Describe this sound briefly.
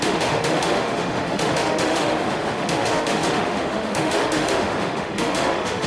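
R188 subway train pulling out of the station.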